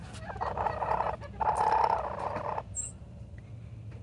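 A rooster giving two low, rattling calls, each about a second long, starting about half a second in.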